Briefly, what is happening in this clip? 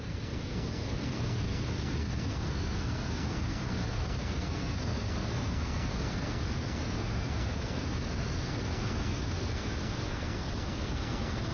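A fast mountain stream rushing steadily, a dense hiss with a deep low rumble under it.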